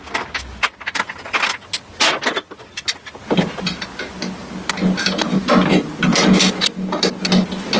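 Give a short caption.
Workshop handling noises.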